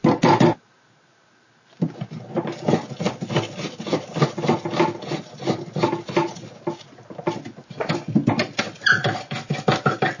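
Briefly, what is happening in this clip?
Black plastic sink drain pipes and fittings being handled and fitted back together by gloved hands: a busy run of light plastic clicks, knocks and rubbing.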